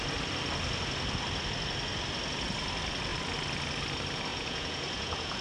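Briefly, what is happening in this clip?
Motorcycle engine running steadily while riding, under a steady rush of wind and road noise.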